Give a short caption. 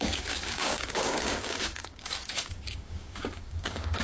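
A cloth wiping and scrubbing the inside of a wooden wardrobe, with quick back-and-forth rubbing strokes and occasional knocks against the panels.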